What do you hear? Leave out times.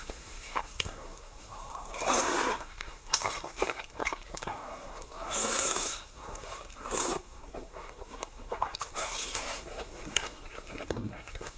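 Close-miked eating: wet chewing and biting on mouthfuls of noodles and meat, with clicking mouth noises throughout and several longer slurping sounds.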